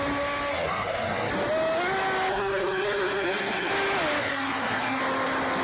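Traxxas Spartan RC boat's brushless electric motor whining under a steady rush of water against the hull, heard from on board. The whine steps up in pitch about one and a half seconds in and drops back lower around four seconds in.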